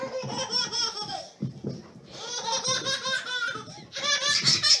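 Baby laughing hard in three long bursts of rapid, high-pitched laughter.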